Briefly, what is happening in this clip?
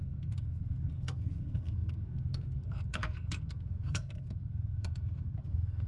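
Cordless electric ratchet running in short bursts on a bolt.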